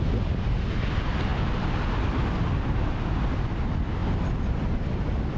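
Wind buffeting the microphone in a loud, steady rumbling rush, mixed with the roar of Niagara Falls.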